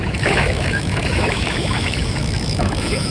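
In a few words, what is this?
fishing reel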